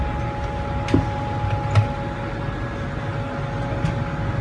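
Steady hum of running workbench equipment with a faint two-note whine. A couple of light clicks or taps come about one and two seconds in.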